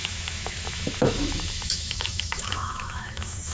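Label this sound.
soda fizz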